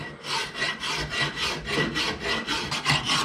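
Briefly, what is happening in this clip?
Medium-coarse file rasping in quick, even strokes against the rusted rear hub mounting hole of a Subaru suspension knuckle, knocking down a ridge of rust that made the new wheel-bearing hub fit too tight.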